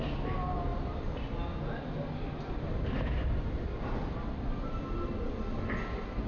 yokohama, city air terminal
At the city air terminal. Entering the building from the bus station side. Some classical kind of background muzak in the basement shop area.
international city scapes - topographic field recordings and social ambiences